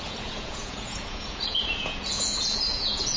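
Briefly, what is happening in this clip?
Small birds chirping and twittering over a steady background hiss.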